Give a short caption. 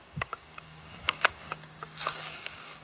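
Toy blister packaging being opened by hand: stiff clear plastic crackling and clicking, and the cardboard backing scraping and tearing.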